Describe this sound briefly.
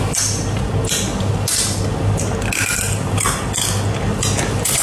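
Crab claw shells cracking and crunching between the teeth while eating, a string of sharp, irregular clicks and snaps.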